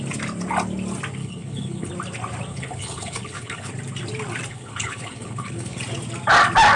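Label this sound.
rooster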